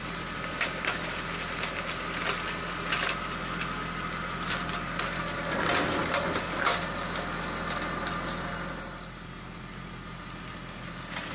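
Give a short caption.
Kubota B2261 compact tractor's three-cylinder diesel running steadily while its front PTO flail mower shreds brush and branches, with frequent sharp cracks and snaps of wood splintering.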